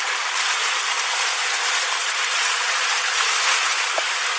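Floodwater rushing past: a steady, even rush of water, heard through a police body camera's microphone.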